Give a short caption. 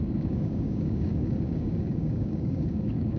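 Cabin noise of an Airbus A321-231 climbing out after takeoff: the IAE V2500 turbofans and rushing air heard from a window seat behind the wing, a loud, steady, dense noise strongest in the low range.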